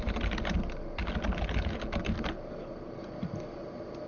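Computer keyboard being typed on: a quick run of keystrokes for about two and a half seconds, then the typing stops.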